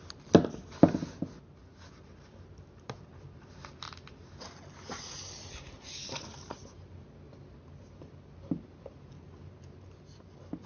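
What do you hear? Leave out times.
Heavy-duty scissors cutting through a vinyl peel-and-stick floor tile in separate irregular snips, with the tile handled between cuts.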